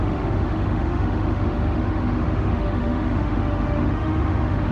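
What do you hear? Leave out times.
Shaft-sinking hoist machinery running with a steady drone and several constant hum tones as it lowers its hook on the wire rope down the shaft.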